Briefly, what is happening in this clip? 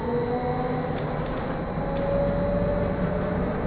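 Trolleybus electric traction drive running while the trolleybus drives along, heard from inside the cabin.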